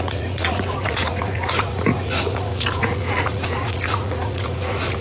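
A person chewing and eating fast food close to the microphone, with many sharp wet mouth clicks during the first two seconds and fewer after, over a steady low hum.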